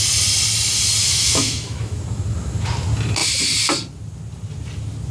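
Pneumatic robot arm working: a long hiss of air lasting about a second and a half, then a shorter hiss about three and a half seconds in, over a steady low hum.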